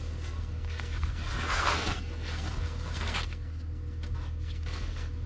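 Foam packing sheets rustling and crinkling as they are pulled off a plastic mount in a cardboard box, loudest about two seconds in, over a steady low hum.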